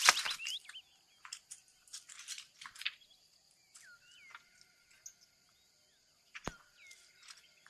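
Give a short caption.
Songbird singing outdoors.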